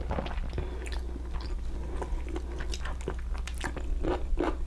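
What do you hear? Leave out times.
Close-up chewing and crunching of bone-in spicy chicken feet.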